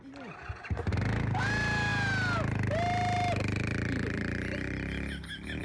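Small motorcycle engine revved up loudly about a second in and pulling away, its sound easing off near the end as it rides off. Two long drawn-out shouts ring out over the engine, one about one and a half seconds in and a shorter one about three seconds in.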